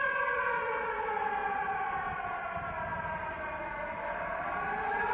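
Civil defense air raid siren sounding an alert, wailing: its pitch falls slowly for about four seconds, then starts to rise again near the end.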